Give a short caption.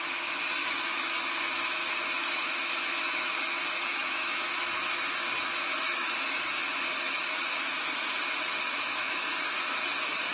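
Electric food processor running steadily, its blade chopping cooked chicken breast, with a loud, even whine.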